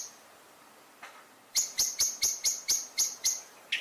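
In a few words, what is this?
blackbird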